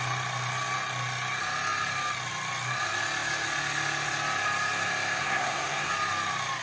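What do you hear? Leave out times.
Handi Quilter Fusion longarm quilting machine stitching a straight horizontal line in stitch-regulated precision mode.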